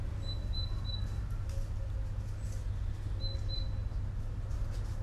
poems garden, Via Pasquale Besenghi, Trieste, Italy - could be secret garden
overgrown garden, trees and abandoned, fenced well, birds and mosquitoes allover ...
7 September, 15:10